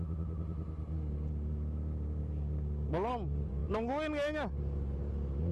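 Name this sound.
motorcycle engine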